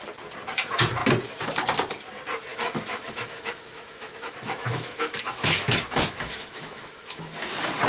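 A dog panting in quick, irregular breaths.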